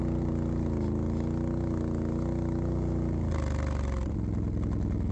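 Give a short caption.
ATV engine running on the move, its pitch rising and falling with the throttle.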